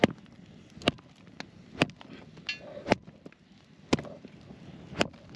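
A dry, weathered branch being struck repeatedly to snap it into firewood: sharp wooden knocks about once a second, six strong strikes with a couple of lighter ones between.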